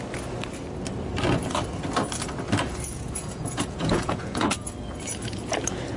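A bunch of keys jangling in a hand, with a run of sharp metallic clicks and knocks, the loudest about two and four seconds in.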